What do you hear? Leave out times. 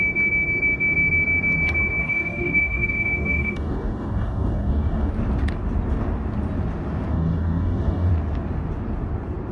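A car driving on rain-wet roads, heard from inside the cabin: a steady low rumble of engine and road.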